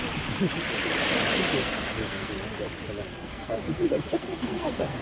Dun Laoghaire, Co. Dublin, Ireland - Dun Laoghaire
Recorded on the pier in Dun Laoghaire. Fisherman, kids and a beautiful late afternoon